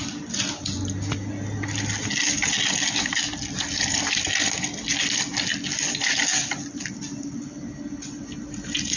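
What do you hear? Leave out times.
An orange half being twisted and pressed by hand on a manual citrus reamer, giving three spells of wet rasping as the juice is squeezed out.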